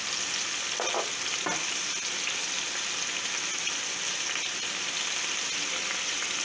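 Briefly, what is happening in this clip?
Cubed raw chicken sizzling in hot coconut oil in a skillet, the frying hiss building louder as more pieces go in. A few short clicks and taps as pieces are set into the pan with metal tongs.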